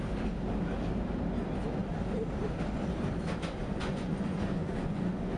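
London Underground train running, heard from inside the carriage: a loud, steady rumble, with a few brief sharp clicks a little past halfway.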